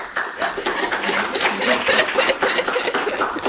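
A small room audience clapping, a short round of applause that starts a moment in and stops near the end, with a little laughter mixed in.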